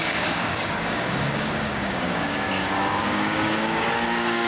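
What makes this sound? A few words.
car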